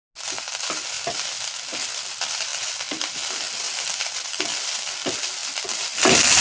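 Rice frying in butter in a nonstick wok, stirred with a wooden spatula: a faint sizzle with irregular small scrapes and taps of the spatula on the pan, starting about half a second in. Near the end the sizzling suddenly gets much louder.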